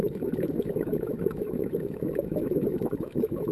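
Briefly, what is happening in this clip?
Scuba regulator breathing heard underwater.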